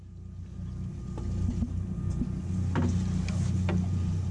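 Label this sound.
outboard engine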